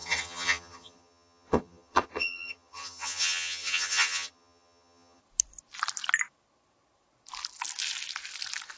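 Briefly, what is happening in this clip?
Close-up handling sounds of makeup being worked by hand: bursts of scraping and rubbing, sharp taps and clicks.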